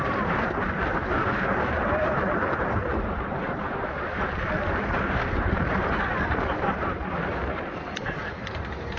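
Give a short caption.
Steel roller coaster train running at speed on its track, a steady rumble under heavy wind rushing across the microphone.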